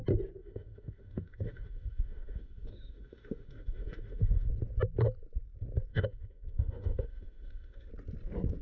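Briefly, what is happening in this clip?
Water rushing and sloshing against the camera microphone in a steady low rumble.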